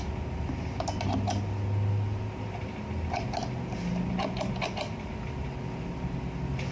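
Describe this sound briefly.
Footswitches on a MIDI foot controller clicking as they are pressed by finger, in irregular pairs and short runs of clicks, over a faint steady hum.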